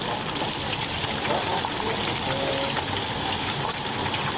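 Soba-shop kitchen noise: a steady rush of water, with scattered light clicks and clatter.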